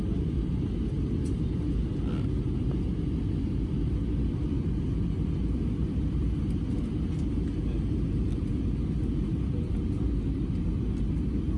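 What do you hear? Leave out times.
Steady low rumble of a jet airliner in flight, the engine and airflow noise heard inside the passenger cabin.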